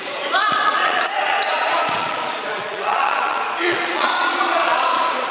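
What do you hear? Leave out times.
Futsal being played in an echoing sports hall: players' voices calling out over the ball being struck and bouncing on the wooden court, with short, high squeaks of shoes on the floor throughout.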